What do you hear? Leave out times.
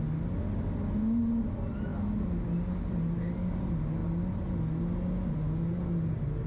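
Tractor engine running steadily under load while it drives a sand bedder, heard from inside the cab.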